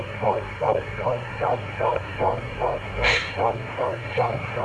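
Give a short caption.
An unborn baby's heartbeat from a prenatal heart monitor, heard over a phone line.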